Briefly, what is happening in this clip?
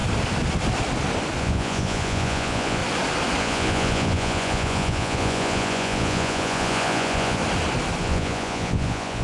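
Wind buffeting the microphone in irregular gusts over a steady rush of sea water.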